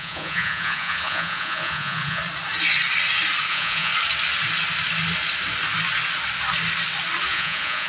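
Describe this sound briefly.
Fish pieces sizzling steadily in mustard oil in a frying pan, with a metal spatula scraping and clicking against the pan now and then as the pieces are turned.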